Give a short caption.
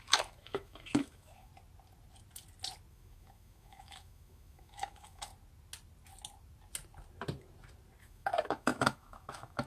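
Foam-bead crunchy slime crackling and popping as a plastic spoon digs and scoops it out of a small plastic jar.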